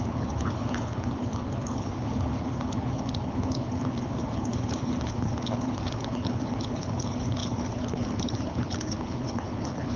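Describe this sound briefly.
Mother Chihuahua licking her newborn puppy: a steady run of small, soft wet clicks and smacks.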